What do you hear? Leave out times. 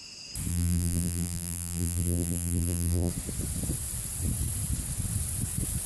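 Steady high insect trill with faint scattered ticks.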